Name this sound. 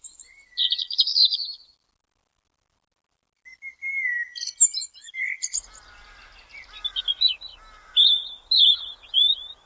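songbird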